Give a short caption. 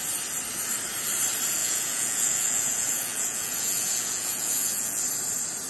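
Gas heating torch burning with a steady hiss while it heats a steel starter ring gear to expand it for removal or fitting.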